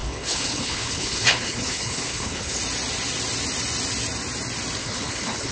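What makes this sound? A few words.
frying meat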